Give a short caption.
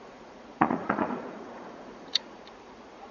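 Aerial firework shells bursting one after another.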